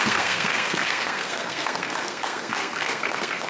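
Audience applauding: many hands clapping together, easing off a little toward the end.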